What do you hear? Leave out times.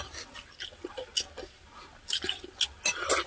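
Two people eating close to the microphone: chewing with many short, irregular wet mouth clicks, and now and then a spoon or fork touching a plate.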